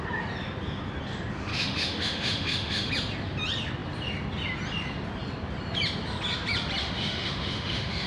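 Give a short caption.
House crows cawing.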